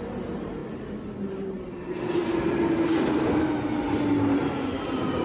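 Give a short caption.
London Underground train running into the station: a heavy rumble of wheels on rail that slowly eases.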